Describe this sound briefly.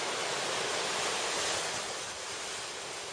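Sea surf washing over a rocky shore.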